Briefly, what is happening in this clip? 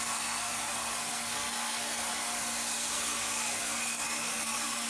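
CNC machining center running while it mills aluminium: a steady hiss with a steady low hum.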